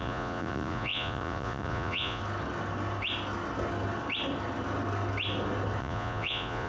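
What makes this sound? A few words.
alarm sounder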